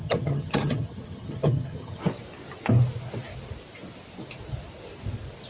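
Scattered knocks and clicks from someone moving about in a small boat, the loudest about two and a half seconds in. A few faint bird chirps follow.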